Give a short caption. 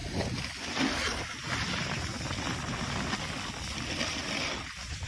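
Wind rushing over a phone's microphone, mixed with the steady scrape of a snowboard sliding over hard-packed snow during a downhill run.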